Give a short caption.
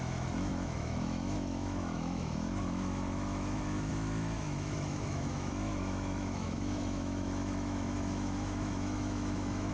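Dirt bike engine being ridden along a trail, its pitch rising and falling again and again with the throttle.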